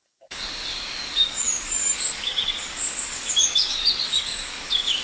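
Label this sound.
bird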